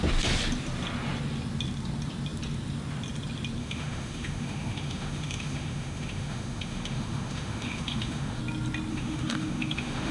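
A thin stream of hot water from a gooseneck kettle trickles onto the wet coffee grounds in a Hario V60 pour-over dripper, with small scattered drips and crackles over a steady low hum. There are a couple of sharp clicks right at the start.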